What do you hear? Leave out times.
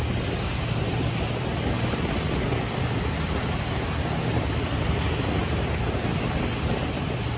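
Fishing boat's engine running under way, a steady low drone, with wind on the microphone and water rushing past the hull.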